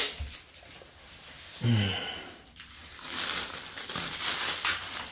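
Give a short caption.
Plastic stretch wrap crinkling and rustling in irregular crackles as it is torn off a steel cooking pan.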